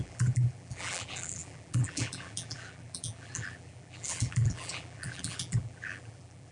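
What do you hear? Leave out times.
Irregular clicks and taps of a computer keyboard and mouse, a few sharper ones standing out among lighter clicks.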